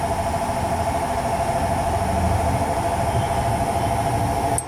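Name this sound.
hum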